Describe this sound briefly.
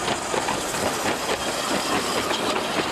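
Quarter-scale streetcar running along its track: a steady rolling rumble of wheels and drive on the rails, with a few faint clicks.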